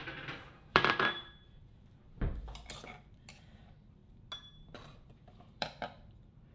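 A kitchen knife and a small ceramic bowl knocking and clinking on a cutting board and counter. There are several separate knocks and clinks. The loudest comes about a second in with a brief ring, a dull thump follows around two seconds in, and another short ping comes near the middle.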